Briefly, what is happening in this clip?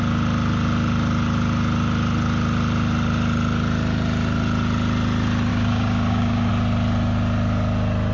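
Powerzone PDG 8700SS soundproofed diesel generator starting: a brief burst as it is cranked.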